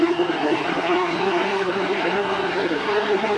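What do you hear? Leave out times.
JR East E233-7000 series electric train pulling out of an underground station, its inverter and traction motors whining in a stack of tones that climbs steadily in pitch as it accelerates.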